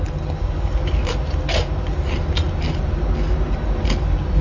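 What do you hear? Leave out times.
Steady low background rumble with scattered light clicks and taps.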